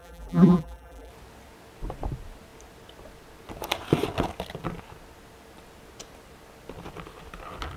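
Mouth and chewing sounds, then a run of sharp crackly clicks about three and a half seconds in as the lid of a clear plastic takeout container is pried open, with a few dull knocks on the table.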